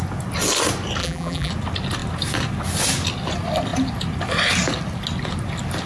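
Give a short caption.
Close-up mouth sounds of a person eating mapo tofu: chewing and wet smacks, with scattered short clicks, over a steady low hum.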